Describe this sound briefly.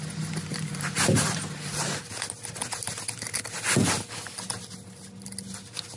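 Small metal clicks, ticks and scrapes of a Colt Single Action Army revolver being taken apart with a screwdriver.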